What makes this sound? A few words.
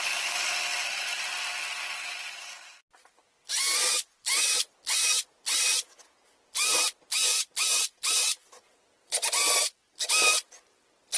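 drill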